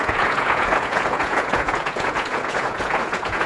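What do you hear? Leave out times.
Audience applauding: the dense, steady clapping of many hands, kept up without a break.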